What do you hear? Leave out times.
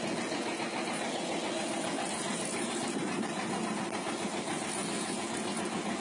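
A boat's motor running steadily at an even idle, with a fast, regular pulsing.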